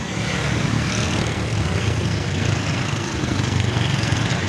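A motor vehicle's engine running steadily amid street noise, a low hum that gets louder about half a second in and then holds.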